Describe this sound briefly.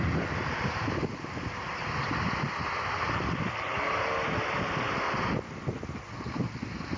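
Engine of a 4x4 Chevy Blazer running while the truck sits stuck in deep mud and is winched out, with heavy wind noise on the microphone.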